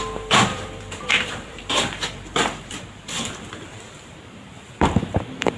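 Footsteps and rustling of someone moving about indoors, about one step every two-thirds of a second. After a short pause come a few sharp clicks and knocks near the end.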